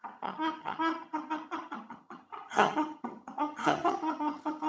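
People laughing heartily in a long run of quick, repeated bursts.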